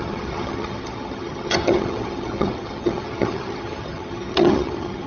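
Soldering iron and fingers working a mini USB connector on a circuit board, giving a few light, irregular clicks and taps, the loudest near the end, as the connector's back pins are pressed down onto their pads.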